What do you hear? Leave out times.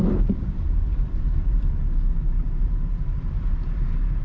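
Steady low rumble of a car's engine and tyres on a wet road, heard from inside the cabin.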